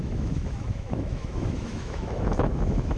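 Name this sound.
wind noise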